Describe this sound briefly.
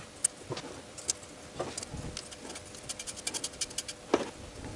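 Small metallic clicks and taps of a nut, bracket and fuel-pipe fittings being handled and fitted by hand on a VAZ 2111 engine.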